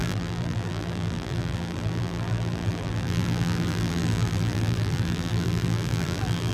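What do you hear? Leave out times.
Traffic noise from a heavily jammed city street packed with motorbikes, cars and buses: a steady low drone of engines, with a few short horn toots.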